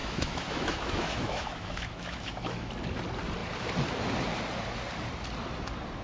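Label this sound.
ocean waves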